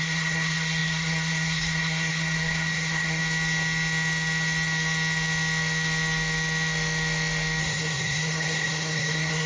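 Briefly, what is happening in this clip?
Small DC motor spinning steadily, run directly off a bank of supercapacitors, with a steady whine.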